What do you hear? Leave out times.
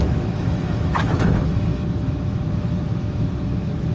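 Kawasaki C151 train's passenger doors sliding shut.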